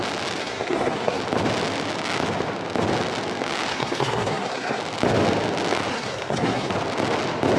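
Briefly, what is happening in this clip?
Aerial fireworks display: shell bursts going off in quick succession, with no pause and the noise never dying down between the bangs.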